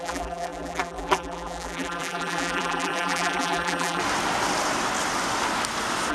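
Heavy downpour driven by gusting wind: a steady rushing hiss that swells about two seconds in and stays loud. A couple of sharp clicks come before it.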